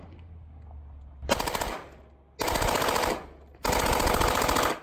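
Fully automatic gun fired from inside a briefcase: three bursts of rapid fire, each longer than the last.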